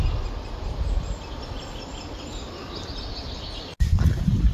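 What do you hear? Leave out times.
Outdoor woodland ambience: faint bird chirps over a low rumble.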